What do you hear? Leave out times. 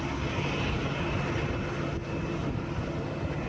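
Boeing 737 jet engines running up, a low rumble under a whine that slowly rises in pitch and grows louder as the airliner moves off down the runway, typical of spooling up for take-off.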